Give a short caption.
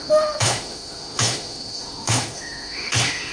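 A steady insect chorus, with a few short bird chirps.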